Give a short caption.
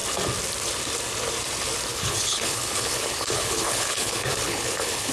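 Sliced onions and berbere frying in butter and oil in a pot, sizzling steadily while a wooden spatula stirs and scrapes them, with a few short sharp scrapes along the way.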